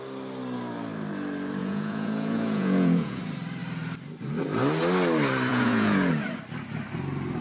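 Classic Mini's 1380 A-series four-cylinder engine revving hard up a steep hill. The pitch climbs and drops several times through the gears, and the engine is loudest from about four and a half seconds in as the car comes past close by.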